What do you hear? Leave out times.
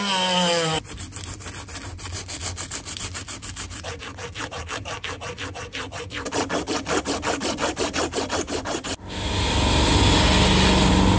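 A cordless rotary tool with a brass wire brush whirs against the metal spout tube of an oil pump.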